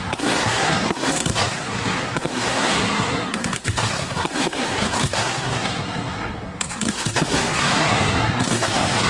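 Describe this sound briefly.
Fireworks display fired from ground racks of mortar tubes.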